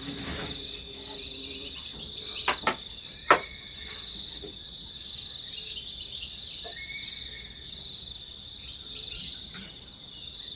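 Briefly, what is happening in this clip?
Steady high-pitched insect chorus at several pitches at once, with scattered clicks and knocks from plastic bottles and a knapsack sprayer tank being handled.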